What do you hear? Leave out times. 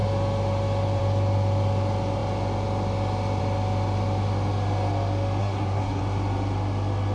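CNC bridge saw running and cutting a stone slab with its diamond blade: a steady machine hum under a steady whine, with a hiss above.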